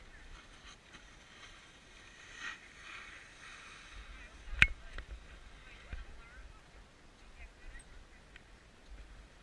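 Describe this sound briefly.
Skis sliding slowly over packed snow, with wind rumbling on the microphone and faint voices of people nearby.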